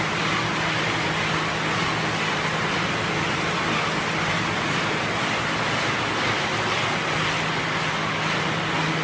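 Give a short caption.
Cashew color-sorting line machinery running steadily: a continuous rushing noise over a low, steady motor hum.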